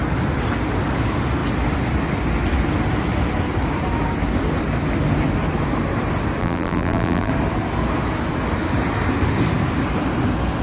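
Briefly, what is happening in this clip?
Steady city street traffic: cars driving past on a multi-lane road, a continuous noise of tyres and engines.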